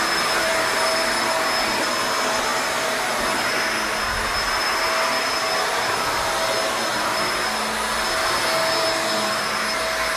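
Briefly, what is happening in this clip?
Kenmore Lift-Up Anti-Tangle upright vacuum running at full suction while pushed over carpet: a steady, even rush of airflow with a constant motor whine.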